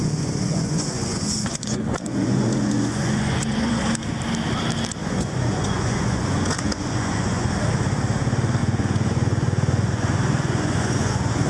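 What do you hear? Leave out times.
Street traffic: car and motorbike engines running close by in a steady low hum.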